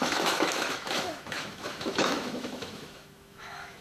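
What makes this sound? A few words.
packaging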